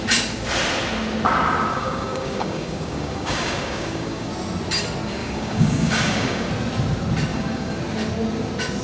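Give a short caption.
Weight-room clatter: sharp metallic clanks and clinks of barbell plates and weights, a handful of times over a steady gym background.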